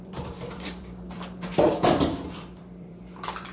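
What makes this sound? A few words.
food packaging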